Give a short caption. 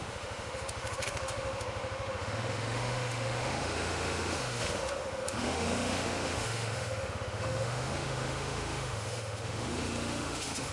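Quad bike (ATV) engine running under load as the machine crawls over rocks and brush, its note rising and falling with the throttle. Tyres crunch over stones and undergrowth.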